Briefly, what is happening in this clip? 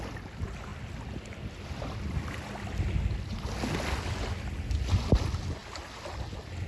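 Wind buffeting the microphone in a low rumble.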